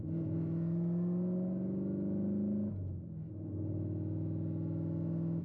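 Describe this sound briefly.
Cammed C7 Corvette Z06's supercharged 6.2-litre V8 heard from inside the cabin. It runs steadily at cruise.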